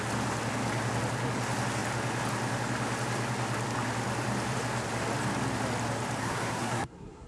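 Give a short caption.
Boat engine running at a steady drone under way, with a loud even rush of wind and water over it.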